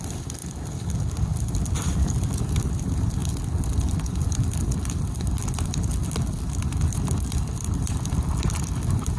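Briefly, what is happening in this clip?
Wood campfire burning in a steel fire ring, crackling with frequent sharp pops over a low steady noise.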